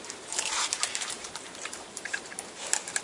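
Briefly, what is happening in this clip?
Dogs gnawing and crunching on a coconut, with irregular cracking clicks and scraping on stone paving.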